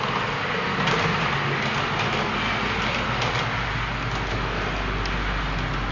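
HO-gauge model train made up of KiHa 35 and KiHa 25 diesel railcars, running along the layout's track: a steady rolling noise with scattered sharp clicks and a low hum that grows as the train comes past.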